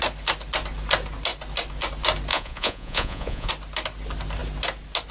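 Pushbuttons on the front of a Siemens RG13 radio being pressed over and over, giving sharp mechanical clicks several times a second at an uneven pace. The buttons are being worked to spread freshly sprayed contact cleaner through the switch contacts.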